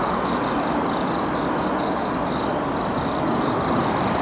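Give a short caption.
Insects chirping.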